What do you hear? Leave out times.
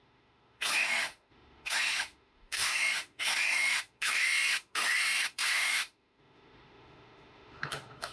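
Cordless Porter-Cable drill spinning out the magneto cover bolts in short bursts, each with a rising motor whine.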